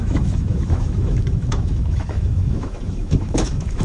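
Wind buffeting the microphone in a loud, uneven low rumble, with a few sharp knocks and clicks in the second half.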